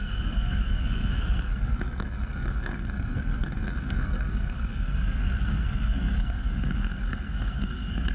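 Yamaha Super Ténéré motorcycle riding at a steady speed: a low, steady engine-and-road rumble mixed with wind noise on the camera microphone.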